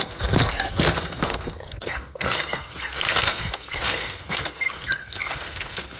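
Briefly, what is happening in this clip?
Dry brushwood branches are pulled from a pile and snapped by hand.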